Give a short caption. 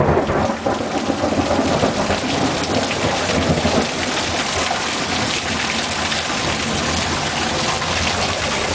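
Heavy thunderstorm rain pouring steadily.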